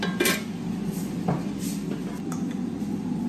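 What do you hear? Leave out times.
Steady low machine drone, with scattered light clinks of metal bowls and utensils on the counter.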